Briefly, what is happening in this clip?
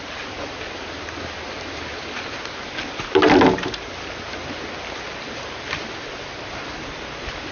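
Steady background hiss with a few sharp knocks.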